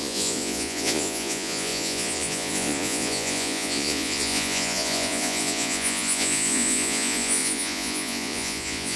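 N-scale model train, a BB304 locomotive on a Fleischmann motor chassis pulling wagons, running on the track: a steady small electric motor whir with the wheels rolling on the rails and a few light clicks.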